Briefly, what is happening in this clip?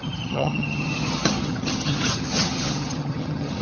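A steady low rumble.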